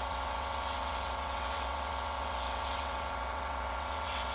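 Airbrush compressor motor running with a steady hum, and air hissing from the airbrush as clear coat is sprayed.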